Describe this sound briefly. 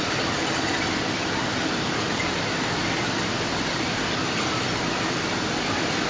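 Montreal Metro train standing at the platform with its doors open: a dense, steady rumble of train and platform noise.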